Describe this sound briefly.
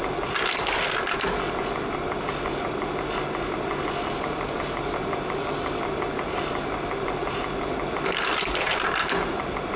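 Slide projector running with a steady fan hum.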